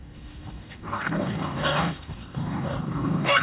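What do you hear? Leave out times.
Small dogs playing tug-of-war over a rope toy.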